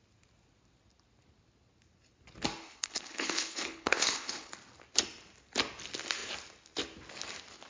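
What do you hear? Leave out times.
Hands squishing, stretching and poking clear slime loaded with foam beads and glitter: a stream of sticky crackles and small pops.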